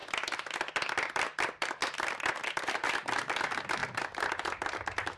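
Audience applauding: many hands clapping densely at a steady level.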